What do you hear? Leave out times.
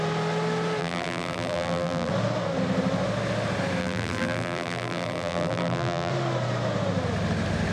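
Car engine revving hard under load as a Lada Niva stuck in bog mud is pulled out on a tow cable, the engine note holding fairly steady.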